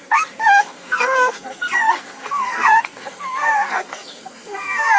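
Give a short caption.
Nursing puppies squeaking and whimpering, a steady stream of short high squeals that bend up and down in pitch, overlapping one another.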